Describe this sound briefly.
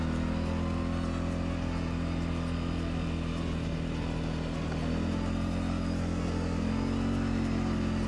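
CF Moto 520L ATV's single-cylinder engine running steadily under way, its note stepping up and down a few times as the throttle changes.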